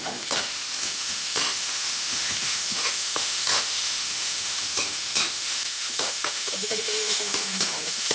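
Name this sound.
frying food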